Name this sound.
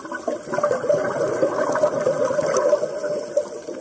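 bubbles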